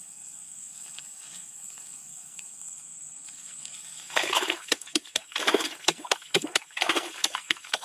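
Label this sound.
water splashing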